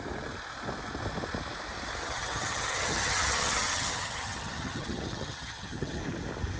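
Wind buffeting the microphone, with a rushing hiss that swells and fades about three and a half seconds in.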